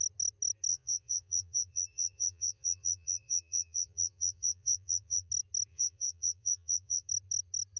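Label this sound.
cricket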